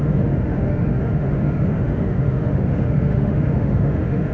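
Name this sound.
car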